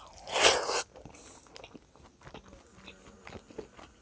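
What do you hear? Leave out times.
Close-miked eating by hand: fingers squishing rice and dal together on the plate, with chewing and irregular sharp crunches and mouth clicks.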